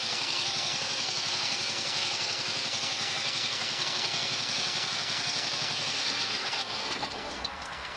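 A Honda 2213 lawn tractor's 13-horsepower vertical-shaft Honda engine running steadily, just started on the first crank after winter storage on old fuel. About six and a half seconds in, as a dashboard lever is moved, the running note changes and drops.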